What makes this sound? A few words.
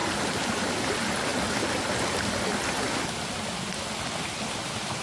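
stream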